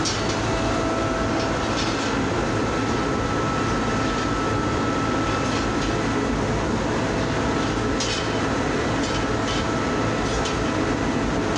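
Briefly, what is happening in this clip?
Steady foundry shop noise: machinery and furnace drone with a steady high hum, and scattered metallic clinks and clatters.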